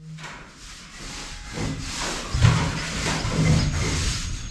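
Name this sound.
paint roller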